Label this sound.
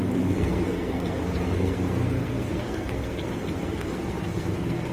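marker in slime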